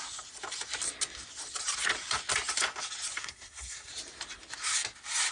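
Soft, irregular paper and card rustling with small taps as the pages of a handmade junk journal are turned and handled.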